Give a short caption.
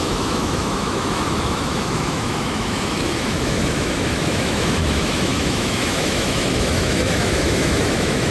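Caribbean sea surf washing onto a sandy beach: a steady rushing noise that slowly swells and ebbs.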